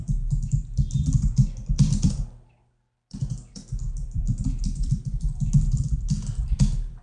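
Typing on a computer keyboard: a rapid run of key clicks for about three seconds, a short pause, then a second run of typing.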